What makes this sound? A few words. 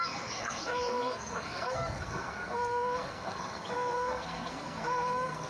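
swan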